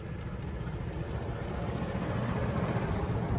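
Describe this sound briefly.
Miniature-railway locomotive, a diesel engine inside an E2 tank-engine body shell, running as it hauls a passenger train.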